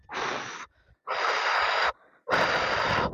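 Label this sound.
breathing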